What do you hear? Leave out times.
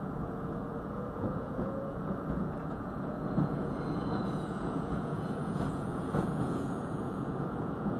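R32 subway car running on elevated track: a steady rumble of wheels on rail, with occasional sharp clicks.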